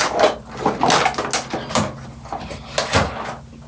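Light, irregular knocks and rattles of things being handled: a plastic basket being lifted and moved about.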